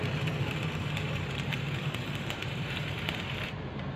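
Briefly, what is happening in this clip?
Stick (arc) welding on steel channel.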